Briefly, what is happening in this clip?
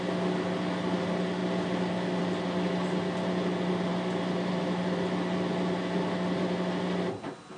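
Bosch WVT 1260 front-loading washing machine in its high-speed final spin, a steady hum with a high whine.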